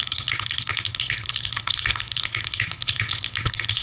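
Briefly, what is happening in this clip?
Steady, fast typing on a Mode Envoy keyboard (polycarbonate case, carbon-fibre plate, no foam) with stock factory-lubed Gateron Summertime switches and GMK Foundation keycaps: a dense stream of key clacks and bottom-outs, with no spring ping or crunch to the owner's ear.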